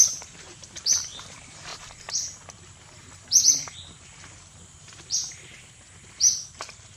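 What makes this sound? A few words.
bird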